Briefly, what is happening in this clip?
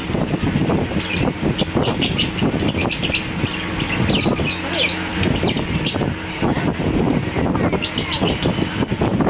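Indistinct talking throughout, over a steady low hum.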